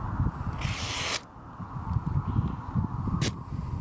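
Thin folded phone-book paper rustling as it is handled and sliced with a sharpened pocket-knife edge, in a paper-cutting sharpness test. A brief hissing swish about a second in and a sharp tick near the end, over an irregular low rumble.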